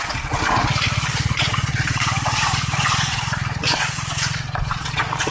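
A small engine running at a steady idle, a low, evenly pulsing rumble, with light scattered clicks and rustles over it.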